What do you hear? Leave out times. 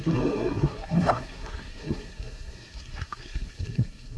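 Underwater water noise picked up by a diver's camera housing, with scattered faint clicks.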